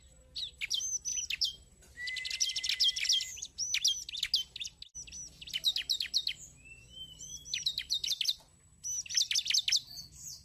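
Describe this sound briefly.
Bar-winged prinia (ciblek) singing in quick bursts of sharp, high chirps separated by short pauses. Several phrases open with a brief, lower held note before the rapid chirping.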